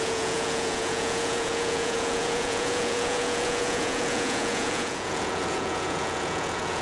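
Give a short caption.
Engine of a Vermeer XTS1250 tracked ride-on tractor running steadily as it works, with a steady whine through it.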